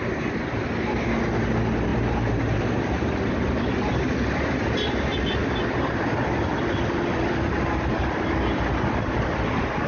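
Steady road traffic noise with a low engine hum from passing vehicles, heard over the wash of small waves on the shore.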